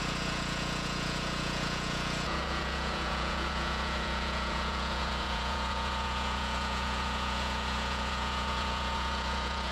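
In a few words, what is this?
generator engine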